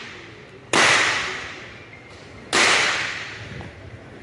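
Two sharp pistol shots from a 50 m .22 pistol match, about a second and three quarters apart, each followed by a long echo under the covered firing line. Another shot cracks right at the end.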